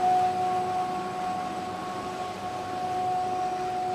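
WPC plastic profile extrusion line running: steady machine noise with a constant high-pitched whine.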